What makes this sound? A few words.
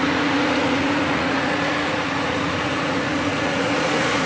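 machine hum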